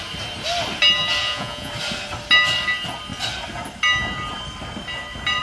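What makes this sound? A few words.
steam train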